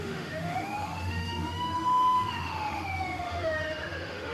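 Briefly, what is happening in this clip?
A siren-like wail played through the concert sound system.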